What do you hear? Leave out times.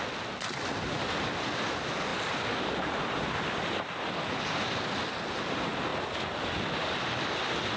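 Ocean waves washing onto a sandy shore.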